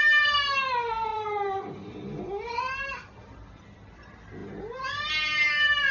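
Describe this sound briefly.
Domestic cat yowling in long drawn-out cries.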